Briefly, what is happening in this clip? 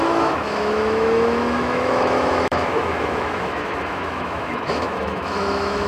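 Car engine revving up through the gears.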